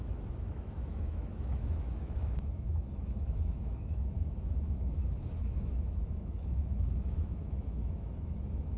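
Steady low rumble of a coach bus heard from inside the passenger cabin: engine and road noise while it drives.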